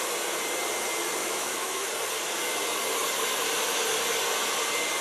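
Handheld Kyone hair dryer blowing steadily at close range while hair is blow-dried.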